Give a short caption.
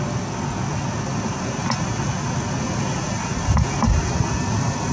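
Steady outdoor background rumble and hiss.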